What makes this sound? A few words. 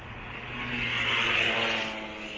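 traffic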